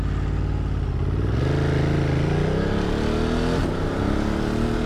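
Ducati Monster 937's V-twin engine at low revs, then pulling away under throttle: the pitch climbs from about one and a half seconds in, dips briefly at an upshift near four seconds, and climbs again.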